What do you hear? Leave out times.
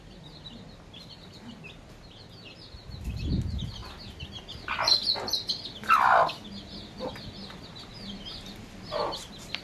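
Young chicks peeping continuously in quick, high cheeps.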